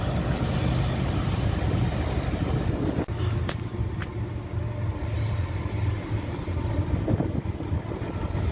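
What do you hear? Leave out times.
Freight train passing close by.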